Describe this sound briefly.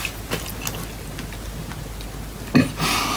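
A man sipping a drink from a glass.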